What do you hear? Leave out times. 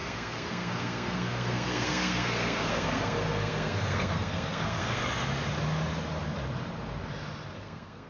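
A motor vehicle passing on the street: its engine hum and road noise build up.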